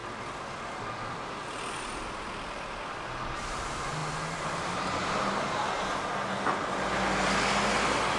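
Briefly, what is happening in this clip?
Tram running on its rails with a steady rolling rumble.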